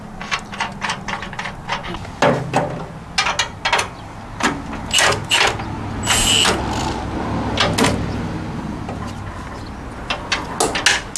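Hand tools and bolts clinking and knocking against a steel engine cradle. A cordless impact wrench gives one short burst on a bolt about six seconds in.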